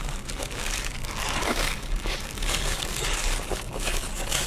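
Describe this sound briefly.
Close-up eating sounds: wet mouth sounds and chewing of soft cream cake.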